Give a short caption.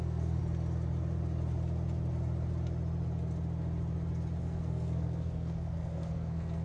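Caterpillar 3406B inline-six diesel of a semi truck pulling steadily at road speed, heard from inside the cab.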